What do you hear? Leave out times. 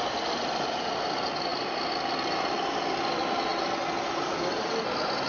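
Scale RC trucks' sound modules playing diesel truck engine running and idling sounds, over a steady background din.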